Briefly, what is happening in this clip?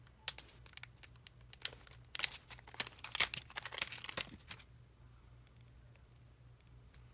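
Plastic packaging and a bubble-wrap mailer being crinkled and torn open by hand, with many sharp crackles.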